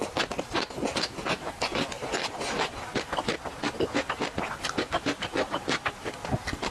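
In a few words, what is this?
chewing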